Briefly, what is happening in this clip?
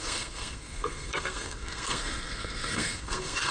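Pliers working at a pin on a Centurion tank's steel steering brake shoe clamped in a vise.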